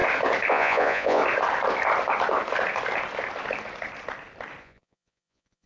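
Audience applauding, a dense patter of many hands clapping that thins a little toward the end and then cuts off abruptly about four and a half seconds in.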